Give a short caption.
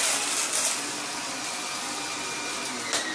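Vacuum cleaner running steadily over carpet with a faint whine. Scattered crackles and rattles come as it sucks up confetti.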